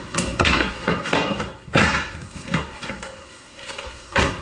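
Irregular metal clunks and knocks as a stock rear shock assembly is worked into a 2015 Subaru WRX's rear suspension, squeezed past the dropped lower control arm; the loudest knock comes about two seconds in and another shortly before the end.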